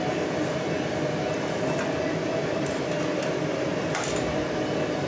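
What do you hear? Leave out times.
Steady roar of gas burners and blower from borosilicate glassworking equipment, with a faint steady hum.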